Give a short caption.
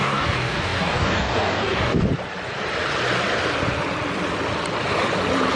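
Small waves washing over the shallows at the water's edge, with wind buffeting the microphone.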